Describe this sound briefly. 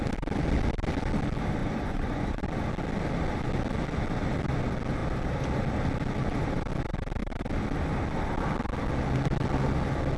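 Scania S520 V8 truck driving along a town road.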